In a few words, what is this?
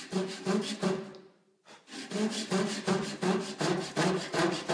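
handsaw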